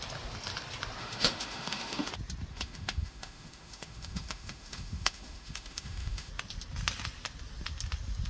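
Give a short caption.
Camp cooking: irregular light taps and clinks of a utensil against a pan.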